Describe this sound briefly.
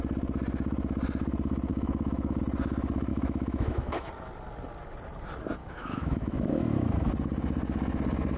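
Yamaha WR250 single-cylinder four-stroke dirt bike engine running steadily under way.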